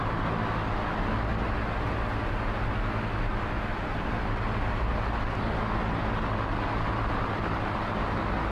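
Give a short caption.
A steady, unchanging hiss with a low hum beneath it; no distinct events.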